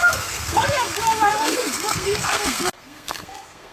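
Shallow river water splashing and running over rocks, under untranscribed voices. About three seconds in, the sound drops off suddenly to a much quieter stretch with faint water and a few small clicks.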